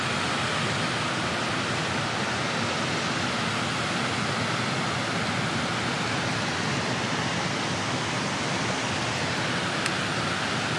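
Steady rushing of water pouring through a dam's open spillway gates and churning in the whitewater below, running high because the dam has been opened further. A single faint click comes near the end.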